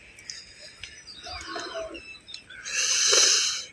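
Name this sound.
rice mixing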